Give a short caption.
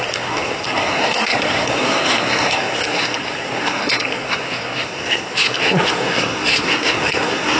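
Ocean surf washing against rocks in surges.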